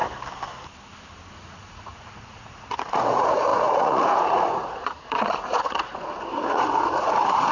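Skateboard wheels rolling, starting about two and a half seconds in, with a quick cluster of sharp clacks from the board about five seconds in before the rolling carries on.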